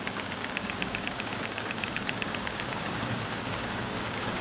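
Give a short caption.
Steady rain falling.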